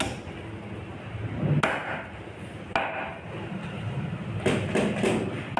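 A heavy cleaver chopping pieces of grey emperor fish on a chopping block: about six sharp blows at uneven intervals.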